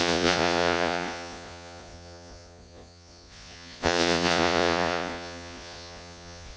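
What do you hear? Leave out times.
1.75-inch aerial ball shells fired one after another.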